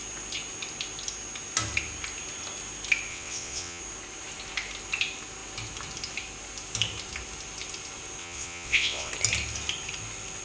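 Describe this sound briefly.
Egg-batter pakoras deep-frying in hot ghee in a steel karahi: a steady sizzle full of small crackling pops.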